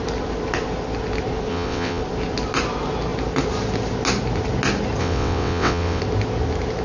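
Small screwdriver clicking against the screws and plastic inner housing of an Echo Dot smart speaker as it is taken apart: about eight sharp, short clicks at uneven intervals.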